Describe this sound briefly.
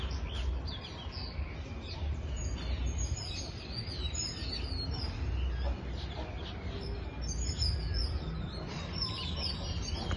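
Small birds chirping, many short high calls scattered throughout, over a steady low rumble.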